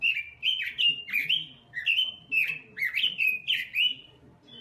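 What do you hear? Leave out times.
Pekin robin (red-billed leiothrix) singing loudly and continuously.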